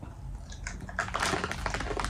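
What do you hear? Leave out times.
Plastic candy wrapper being crinkled and picked at while someone struggles to open it.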